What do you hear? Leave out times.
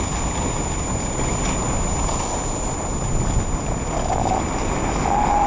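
Wind rushing over the microphone of a camera carried by a skier heading down a groomed piste, a steady low rumble.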